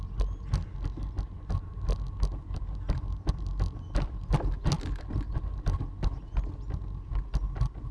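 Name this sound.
gimbal motor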